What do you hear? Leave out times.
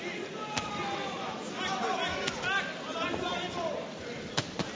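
Arena crowd voices and shouts around a boxing ring, with several sharp thuds of gloved punches landing.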